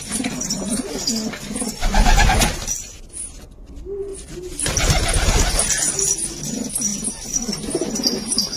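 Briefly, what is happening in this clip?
A flock of domestic pigeons cooing continuously in a low, overlapping murmur.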